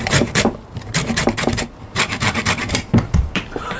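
Lemon being zested on a handheld stainless steel grater: a run of quick, irregular scraping strokes, several a second.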